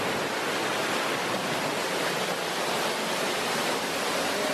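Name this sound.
waterfall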